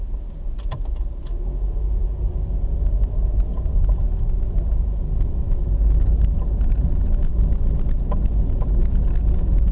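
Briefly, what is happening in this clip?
Car driving, heard from inside the cabin: a steady low rumble of engine and road noise.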